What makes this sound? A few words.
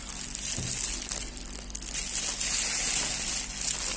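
plastic glove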